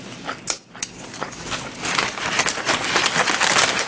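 Lettuce leaves and a clear plastic delivery container rustling and crinkling as leaves are pulled out: a sharp click about half a second in, then a dense run of small crackles through the second half.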